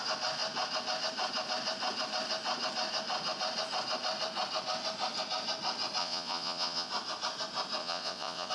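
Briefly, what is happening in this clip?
HO-scale model BR 50 steam train running past with its tank wagons.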